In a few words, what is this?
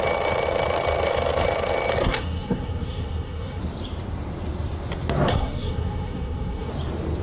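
alarm clock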